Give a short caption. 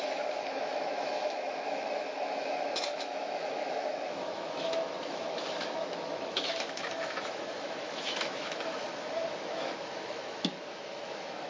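Gas wok burner running steadily under a carbon-steel wok, with a metal wok spatula scraping and clinking against the pan in scattered clicks.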